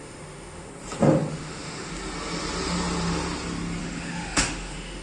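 Hands pressing a new DIP IC chip into its holes on a CRT TV circuit board: a dull thump about a second in, rustling handling noise, then a sharp click near the end.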